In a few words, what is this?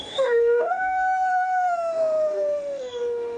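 dog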